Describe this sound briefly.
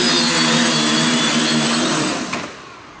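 Aquacopter waterproof quadcopter's motors and propellers whining steadily in a low hover.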